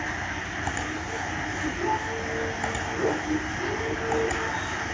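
Three pairs of faint computer mouse clicks, each a quick press and release, over quiet room hiss.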